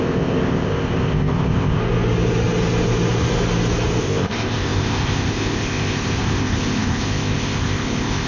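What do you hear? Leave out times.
John Deere tractor's diesel engine running steadily under load, heard from inside the cab while it pulls a PTO-driven rotary hay tedder.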